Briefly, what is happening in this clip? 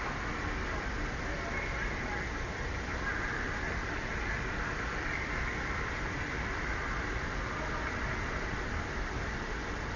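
Ice-rink ambience from youth hockey game footage: a steady, dull low hum with faint, indistinct voices from the stands and the ice now and then.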